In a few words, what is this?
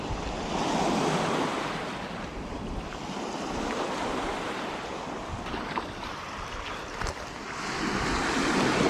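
lake waves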